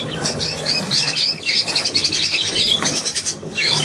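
Budgerigars chattering and warbling: a continuous stream of overlapping high chirps.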